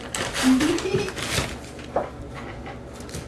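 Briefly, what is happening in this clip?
Scattered light clicks and rattles of plastic candy packaging and a sprinkle tub being handled on a table.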